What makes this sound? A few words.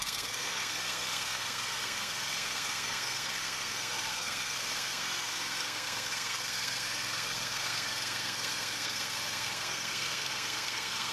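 lawn mower engine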